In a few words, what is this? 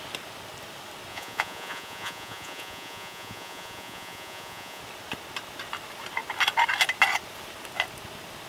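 camping pot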